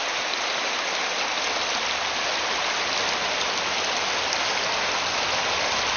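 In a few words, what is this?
creek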